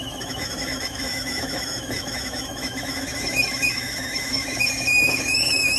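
Fishing reel's drag squealing steadily as a hooked fish pulls line off, growing louder near the end.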